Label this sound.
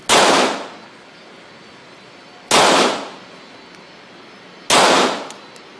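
pistol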